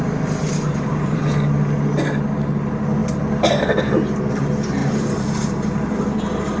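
Medical helicopter running on a rooftop pad with its rotor turning: a steady low, even hum with a few faint clicks.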